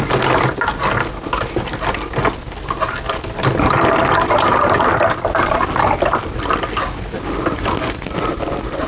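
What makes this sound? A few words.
pouring oil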